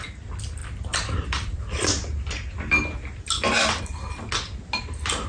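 Spoons clinking and scraping against bowls and a pan of fried rice, with chewing sounds: two people eating. Light irregular clinks come throughout, with a longer scrape a little past halfway.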